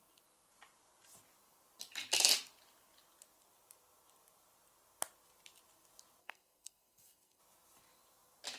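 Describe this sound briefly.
Plastic K'nex pieces being handled and snapped together: scattered small clicks.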